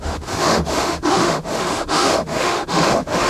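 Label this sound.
cutting board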